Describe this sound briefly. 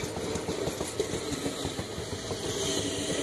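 Passenger coaches of an Indian Railways express train rolling past close by: a loud, steady rumble of steel wheels on the rails. Faint brief high tones come through a few times.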